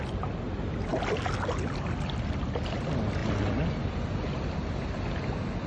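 Shallow seawater sloshing and splashing, with a steady rumble of wind on the microphone. Sharper splashes come about a second in and again around two to three seconds in.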